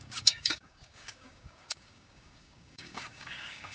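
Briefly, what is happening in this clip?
Workshop handling sounds from a steel tape measure and pine boards on a concrete floor.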